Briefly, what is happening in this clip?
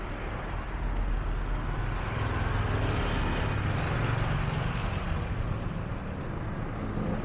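Road traffic: a steady rumble of vehicles going by, swelling as they pass.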